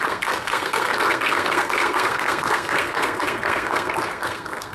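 Audience applauding, many hands clapping at once; it starts suddenly and dies away near the end.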